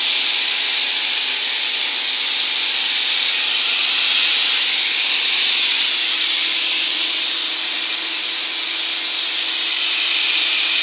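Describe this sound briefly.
Gravity-feed paint spray gun spraying a car body panel.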